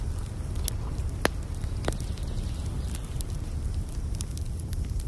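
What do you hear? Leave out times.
Wood fire crackling: scattered sharp pops over a steady low rumble.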